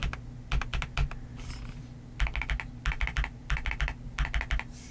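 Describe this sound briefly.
Typing on a CIY GAS67 mechanical keyboard with Outemu Lanny switches and Keytok KDA-profile PBT keycaps, its case dampened with Tempest, PET and PE foam. Runs of fast keystrokes are broken by short pauses.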